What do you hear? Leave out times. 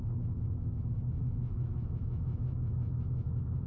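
Chevrolet 6.0L Vortec V8 with an aftermarket side-dump exhaust, a loud low drone under way. Its pitch creeps up slowly.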